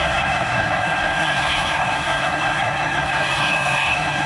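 Bachmann OO gauge Class 66 model's factory-fitted DCC sound decoder playing its diesel engine sound through the model's small speaker as the locomotive runs slowly, steady throughout, with a thin steady whine above it.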